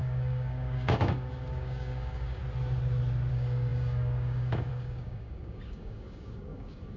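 A steady engine hum, fading out about five and a half seconds in, with two sharp knocks, the first about a second in and the second about four and a half seconds in.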